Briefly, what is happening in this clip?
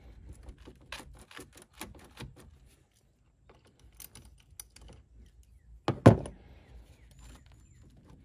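Irregular clicks and small metal knocks from a ratchet and 10 mm socket loosening the negative (ground) battery terminal clamp.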